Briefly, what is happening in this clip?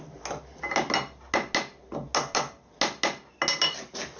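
Turret milling machine running, its cutter taking a flat on a brass hex held in the vise.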